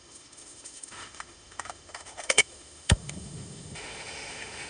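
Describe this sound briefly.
Small clicks as a gas-cartridge camping stove is handled.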